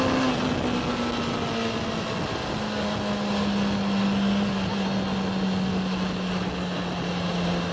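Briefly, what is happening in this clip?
Kawasaki ZX-6R Ninja's inline-four engine heard onboard over wind noise.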